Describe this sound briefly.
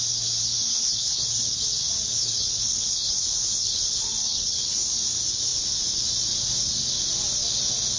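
A steady chorus of insects outdoors: a dense, high-pitched drone at an even level with no breaks.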